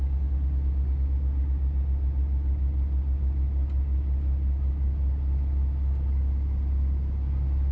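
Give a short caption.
Scania truck's diesel engine running with a steady low drone, heard from inside the cab while the truck drives on a snow-covered road.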